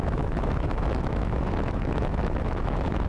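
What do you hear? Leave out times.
Car driving on a paved road.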